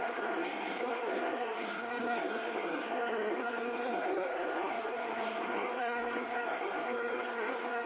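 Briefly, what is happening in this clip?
Steady mechanical hum with several fixed whining tones from the ship's cargo crane running at constant speed as it hoists a load of steel rails out of the hold.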